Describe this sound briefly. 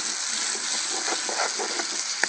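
Ground spice masala sizzling in hot oil in an iron kadhai as it is fried, stirred with a steel ladle that scrapes and clicks against the pan.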